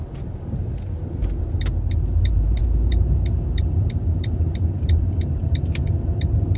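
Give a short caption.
Steady low rumble of road and engine noise inside a moving car in city traffic.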